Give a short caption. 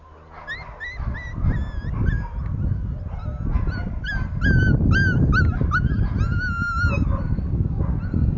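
Border collie puppies yipping and whining.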